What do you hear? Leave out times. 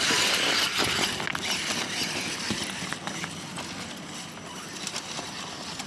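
Radio-controlled trail truck working over rough ground.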